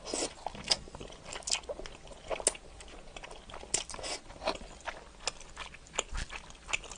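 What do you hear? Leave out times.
Close-miked eating of chewy Chinese glass noodles in ramyeon broth: wet chewing and slurping, with a steady run of small mouth clicks and smacks.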